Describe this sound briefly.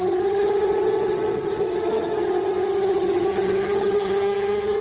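Four brushless motors of an FPV racing quadcopter (T-Motor 2000Kv with 5045 bullnose props) whining in flight, heard from the camera on the craft itself. The steady whine is made of several close tones that drift apart and together, wavering in pitch as the throttle shifts.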